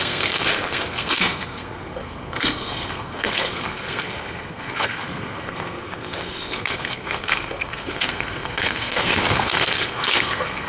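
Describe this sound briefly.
Pruning shears snipping kaca piring (gardenia) twigs, a string of sharp irregular clicks, among the rustle of leaves and branches being handled.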